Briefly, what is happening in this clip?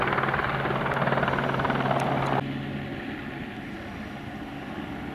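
Light single-rotor helicopter flying low, its rotor and engine noise steady with a low hum.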